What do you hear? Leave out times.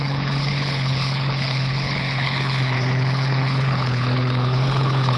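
Pulling tractor's diesel engine running flat out under load as it drags a weight-transfer sled down the track. The engine note is loud and steady.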